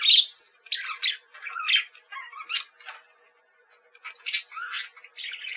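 A flock of flamingos calling: a quick run of short squawks, one after another and sometimes overlapping, with a lull of about a second past the middle before more calls near the end.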